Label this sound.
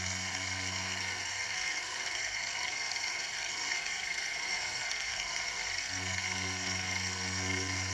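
milling machine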